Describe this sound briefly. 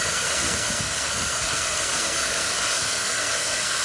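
Steady hiss of falling water, with a few low splashes from a young elephant wallowing in the pool.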